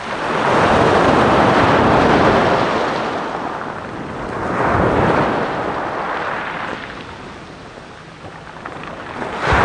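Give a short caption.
Small waves breaking and washing up a pebble beach.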